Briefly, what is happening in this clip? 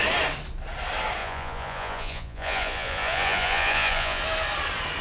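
Small electric motors of a 1:14 scale RC semi-truck with a dump trailer whining.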